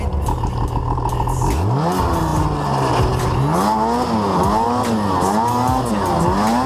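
Snowmobile engine idling, then revved up and down again and again from about two seconds in, about five rising-and-falling revs, while the sled sits bogged in deep snow.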